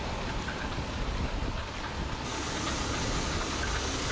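Loud, steady noise of typhoon wind and rushing water, with wind buffeting the microphone in a deep rumble; the hiss grows brighter about halfway through.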